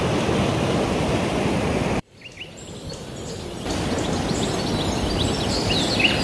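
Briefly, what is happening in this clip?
Fast glacial meltwater river rushing over gravel, a steady wash of water noise.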